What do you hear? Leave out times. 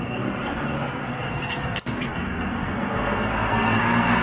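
A motor vehicle passing.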